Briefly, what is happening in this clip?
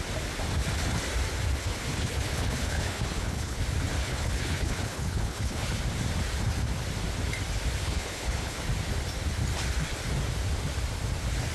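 Wind buffeting the microphone.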